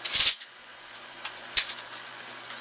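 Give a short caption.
A cardboard mailing box being handled and opened by hand on a wooden desk: scattered clicks, taps and scrapes, with a few longer rasping, tearing noises, over a steady low hum.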